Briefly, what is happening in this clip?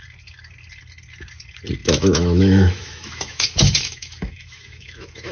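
Oil filter wrench clicking and scraping on the spin-on external filter of an Allison 1000 transmission as it is broken loose and unscrewed, with scattered sharp clicks.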